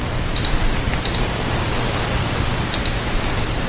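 Computer keyboard keys and mouse buttons clicking: about four short double clicks, spread unevenly, over a faint steady low hum.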